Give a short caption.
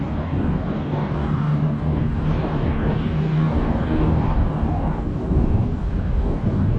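Wind buffeting the microphone in a steady low rumble.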